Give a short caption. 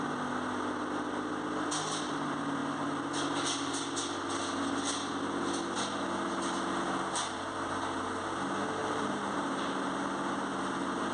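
JCB 803Plus mini excavator's diesel engine running under hydraulic load while digging, its pitch shifting up and down as the arm and bucket work.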